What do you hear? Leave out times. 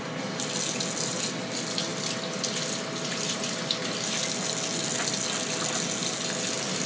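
Kitchen faucet running with water splashing over hands being washed under it.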